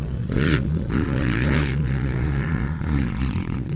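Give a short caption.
Motocross motorcycle engines running on a dirt track, their pitch rising and falling as riders work the throttle.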